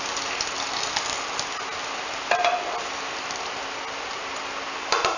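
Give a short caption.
Hot oil sizzling and crackling in a frying pan as fried egg whites are slid out onto a plate.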